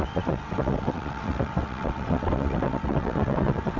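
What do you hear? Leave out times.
Wind buffeting the microphone in irregular gusts, over a steady engine hum.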